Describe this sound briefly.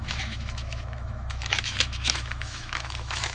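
Sheets of journal paper rustling and crinkling as they are handled and stacked into a signature, in an irregular run of short rustles and soft taps over a steady low hum.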